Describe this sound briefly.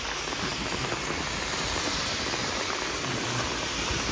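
Steady rain falling on wet paving.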